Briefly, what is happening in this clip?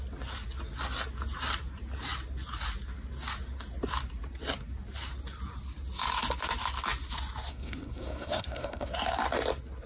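Close-up biting and chewing of big chunks of charcoal.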